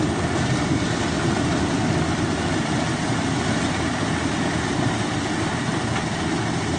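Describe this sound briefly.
Yanmar DC70 combine harvester running steadily under load as it cuts and threshes corn, its engine and machinery making a constant loud din.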